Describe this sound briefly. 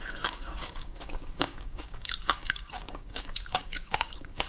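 Frozen passion fruit ice being bitten and chewed: dense, irregular crunching and cracking as the ice breaks between the teeth.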